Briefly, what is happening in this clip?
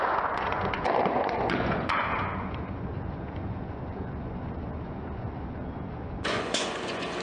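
Car tyre rolling over a row of small sealed plastic packets, which burst one after another with sharp pops and crackles.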